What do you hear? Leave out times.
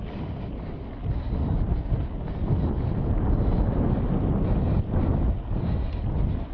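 Wind buffeting the microphone of a camera carried by a mountain biker riding along a dirt trail, an uneven, loud low rumble that swells and falls with the riding.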